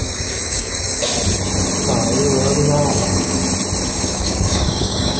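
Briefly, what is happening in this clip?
Steady electrical hum and high hiss from a running laser marking machine.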